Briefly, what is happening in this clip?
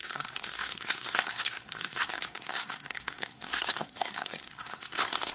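Wrapper of a Topps baseball card pack being torn open and crinkled.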